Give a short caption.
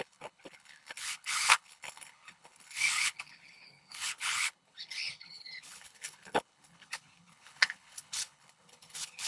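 Cordless drill driving screws into plywood in short bursts, a dozen or more at uneven intervals.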